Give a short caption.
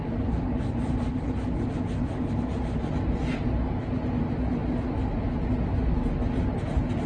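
Pen drawing lines on a sheet of paper over a cutting mat, faint scratching strokes.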